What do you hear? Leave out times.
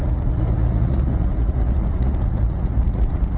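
Vehicle engine and exhaust droning steadily at highway cruising speed, with tyre and road noise, heard from inside the cab.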